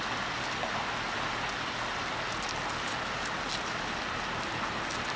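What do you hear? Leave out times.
Steady rain falling, an even hiss with scattered small ticks, over a heavy-haulage truck's engine running in the background.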